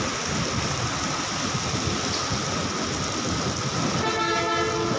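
Steady hiss of heavy rain falling on a street. About four seconds in, a vehicle horn toots once, briefly.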